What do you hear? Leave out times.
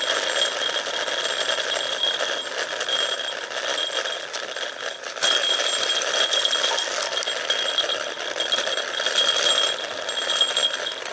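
Bicycle brakes squealing with a steady high whine while descending, over a constant rush of wind and tyre noise.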